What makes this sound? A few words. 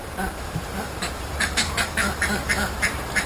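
duck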